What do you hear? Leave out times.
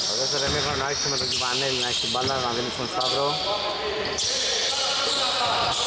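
Basketball bouncing on a wooden indoor court during a game, with a few sharp bounces, amid players' indistinct voices.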